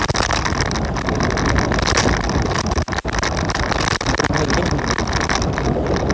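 Wind buffeting the microphone and rolling road noise while riding a scooter, dipping briefly about halfway.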